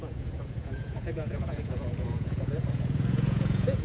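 Motorcycle engine idling with an even low pulse, getting louder toward the end, under scattered voices.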